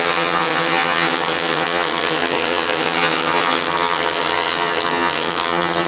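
Light pro stock pulling truck's engine held at high, steady revs under full load while it drags a weight-transfer sled through the dirt, then falling in pitch near the end as the pull ends and the throttle comes off.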